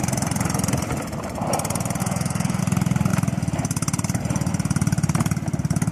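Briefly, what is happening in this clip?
Small engines of six- and eight-wheeled amphibious ATVs running and revving as they drive.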